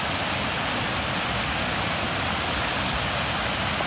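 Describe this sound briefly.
Steady splashing and rushing of churning water from a boiling hot spring surging in its pool, together with river rapids running alongside.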